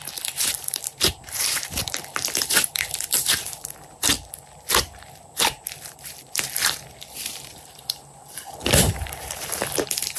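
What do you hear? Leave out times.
Glossy slime being squeezed, stretched and pressed by hand, with dense sticky crackling and popping as air pockets burst, broken by a few brief pauses.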